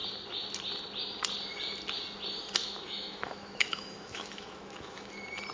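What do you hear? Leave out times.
Close-up wet chewing and mouth smacks as handfuls of rice and vegetable curry are eaten by hand, with many sharp clicks over a steady low hum. A high, rapidly pulsed chirping comes and goes in the background several times.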